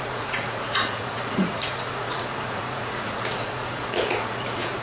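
Close-up eating sounds: a handful of soft clicks and wet smacks from chewing and a plastic fork on the food, over a steady low hum.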